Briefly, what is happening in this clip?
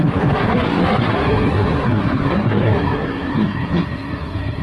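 Northern Ireland Railways CAF diesel multiple unit passing over a level crossing close by.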